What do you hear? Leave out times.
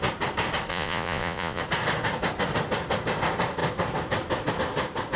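Narrow gauge steam freight train on the move: the 1895 Baldwin C-18 consolidation locomotive working, with its cars rolling over the rails.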